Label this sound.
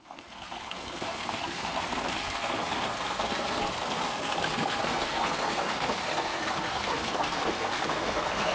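flowing water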